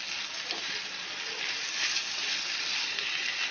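Sliced rattan shoots and tuhau sizzling steadily as they are stir-fried in a metal wok, tossed and turned with a spatula.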